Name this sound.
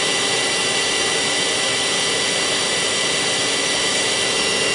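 vacuum cleaner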